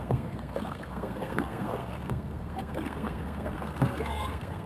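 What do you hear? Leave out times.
Wooden kayak paddle dipping into lake water, with irregular small splashes, drips and water lapping at the kayak's hull.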